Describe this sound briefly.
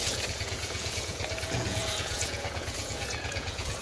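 Large aluminium pot of mutton broth at a rolling boil over a strong burner: a steady low rumble with a rapid flutter, and a few faint clicks as rice is tipped in from a clay bowl.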